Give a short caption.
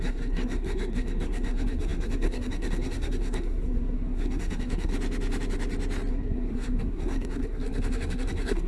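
Sanding sponge rubbed by hand along the fabric-covered edge of a model aircraft wing.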